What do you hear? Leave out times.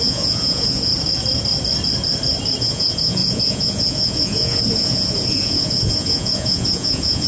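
Crickets trilling: a faint, steady, high pulsing chorus that never lets up.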